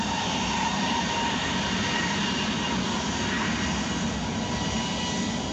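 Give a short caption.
Airbus A320neo's Pratt & Whitney PW1100G geared turbofan engines spooling up for takeoff.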